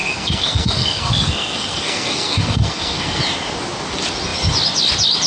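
Small birds singing and chirping, with a quick repeated trill near the end. A few soft low thumps sound underneath, about half a second in and around two and a half seconds in.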